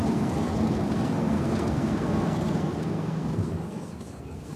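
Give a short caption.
Car engine and tyre noise heard from inside the cabin, driving at a steady pace on a wet road.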